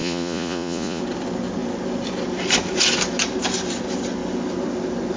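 A low steady hum, with a short run of light rustling clicks about three seconds in from hands handling butter beside the plate.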